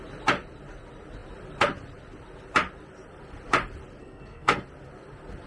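Six sharp knocks at an even pace of about one a second.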